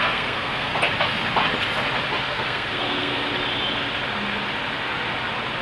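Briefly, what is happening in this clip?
Cotton blouse fabric rustling and brushing on a tabletop as cut pieces are handled and smoothed, with a few faint soft taps, over a steady background noise.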